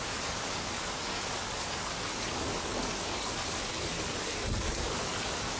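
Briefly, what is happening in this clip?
Heavy rain pouring onto standing floodwater, a dense steady hiss.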